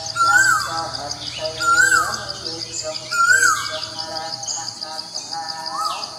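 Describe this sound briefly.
Birds singing.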